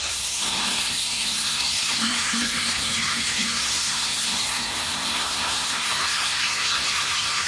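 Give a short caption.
Angle grinder cutting into steel frame rail in several passes.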